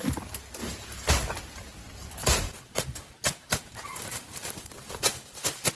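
Irregular sharp knocks and clicks over a quiet background, the loudest about a second in and again near two and a half seconds in.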